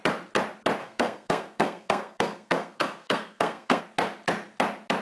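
Loaf mould full of freshly poured soap batter banged down repeatedly on the worktop in a steady rhythm, about three knocks a second, to knock out air bubbles.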